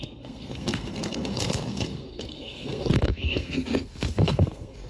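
Handling noise from toy train cars and the recording phone: a run of irregular knocks and clacks, with two heavy thumps about three seconds and four and a half seconds in.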